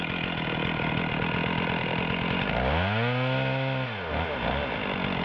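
Stihl 460 Magnum two-stroke chainsaw running steadily. About two and a half seconds in it is throttled up, its pitch rising, then drops back down a second or two later.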